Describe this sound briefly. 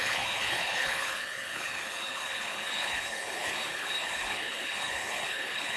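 A run of light ticks with one sharp knock.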